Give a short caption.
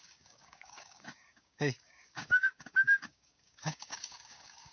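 A dog giving two short, high-pitched whines, with a brief low grunt a moment before and another shortly after, amid light rustling in dry brush.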